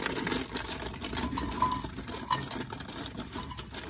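Kitchen knife slicing raw chicken on a wooden cutting board, the blade tapping the board in a quick, irregular run of light taps.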